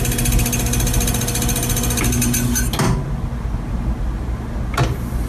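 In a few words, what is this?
tape deck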